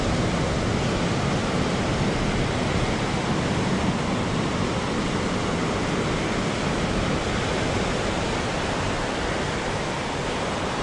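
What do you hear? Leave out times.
Big ocean surf breaking: a steady, even rush of noise with no single crash standing out.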